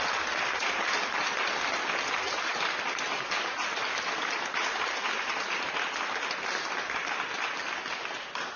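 Applause from a crowd, many hands clapping densely; it fades away over the last second or so and cuts off.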